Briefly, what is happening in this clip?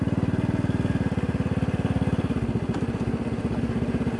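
Motorcycle engine running at low speed, heard close from the bike itself; its note drops off and picks back up several times.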